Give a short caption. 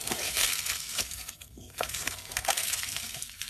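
Crunchy slime and purple foam-bead slime (floam) being squeezed, poked and stretched by hand: repeated bursts of dense crackling and popping, with short lulls between them.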